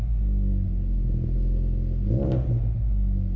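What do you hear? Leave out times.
Honda Civic Type R (FK2) 2.0-litre turbocharged four-cylinder starting from cold.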